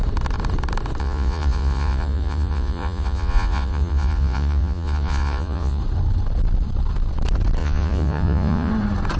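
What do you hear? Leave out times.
Road noise in a moving car's cabin: a loud, steady rumble of tyres and engine at speed.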